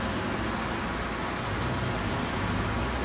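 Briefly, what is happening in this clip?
Street traffic below.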